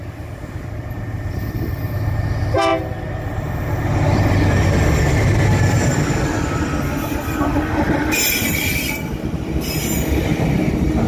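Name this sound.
freight train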